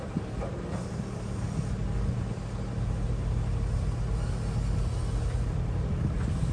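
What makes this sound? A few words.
excavator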